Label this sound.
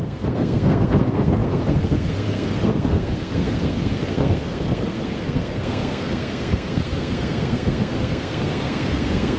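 diesel locomotive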